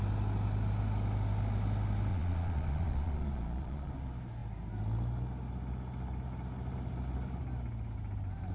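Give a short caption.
Tractor diesel engine running hard.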